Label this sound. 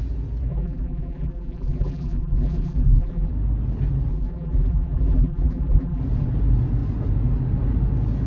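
car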